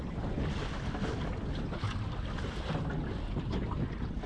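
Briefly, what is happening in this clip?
Wind buffeting the microphone, with the sea washing around a small boat on open water.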